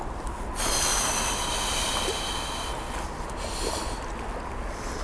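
Steady rushing noise of wind and water. A high whirring buzz starts about half a second in and lasts about two seconds, and a shorter one comes around three and a half seconds in.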